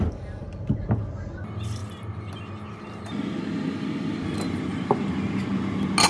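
A spatula knocks against a saucepan three times while stirring. A steady hum and hiss of cooking on the hob follows, with one sharp clack near the end.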